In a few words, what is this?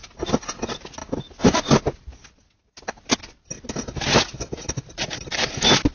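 circular saw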